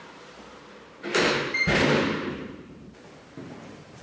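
A door slamming shut: two heavy thuds about half a second apart, each dying away over about a second.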